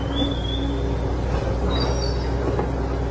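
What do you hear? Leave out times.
Heavy-machinery engine running steadily with a low, even drone, while a toy excavator digs sand. A few short high chirps are heard over it.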